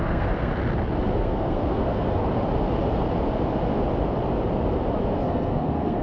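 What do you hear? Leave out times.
Wind rushing over an action camera's microphone in tandem paraglider flight: a loud, even buffeting noise with no engine tone.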